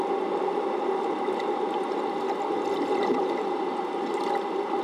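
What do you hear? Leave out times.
Steady hum of the plant's running pumps heard through the water by an underwater microphone.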